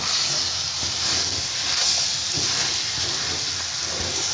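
Wooden spoon stirring a thick cocada mix of grated coconut, sugar syrup and condensed milk as it cooks down in a pan over low heat: a soft scraping and hissing that swells with the strokes, loudest about two seconds in.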